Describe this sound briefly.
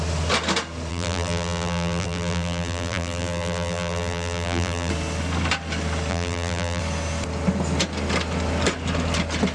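Hitachi Zaxis 48U mini excavator's diesel engine running steadily under working load.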